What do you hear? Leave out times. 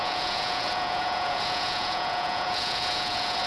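Electric motor spinning a sanding disc at steady speed, giving a loud, steady whine. A higher hiss comes and goes in short spells as the sperm whale jawbone is ground against the disc.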